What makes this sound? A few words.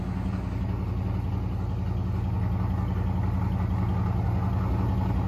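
car engine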